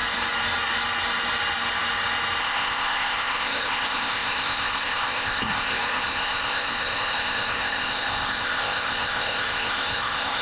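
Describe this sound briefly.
Electric heat gun running steadily, an even rush of air with a steady hum, as it shrinks heat-shrink tubing over a wire connection.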